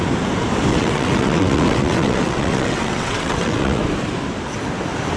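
Heavy surf breaking and washing over a rocky shoreline in a continuous roar that swells about half a second in, eases a little near the end and builds again, with wind buffeting the microphone.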